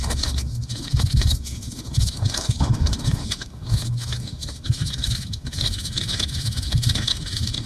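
Alcohol prep pad rubbing the metal wheels and plastic trucks of an HO scale Life-Like F7A locomotive: faint irregular scratching with small taps and clicks as the model is handled. The wheels are being wiped clean to cure poor electrical pickup.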